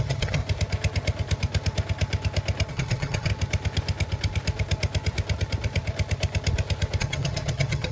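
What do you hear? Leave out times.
Kubota RT140 single-cylinder diesel engine on a tractor, running steadily with a rapid, even firing beat.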